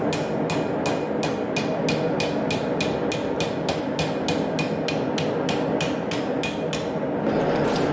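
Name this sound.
hammer on anvil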